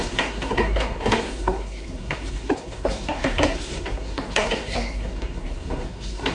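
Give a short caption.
Mice scrambling in a wire-mesh cage inside a plastic water-bottle trap.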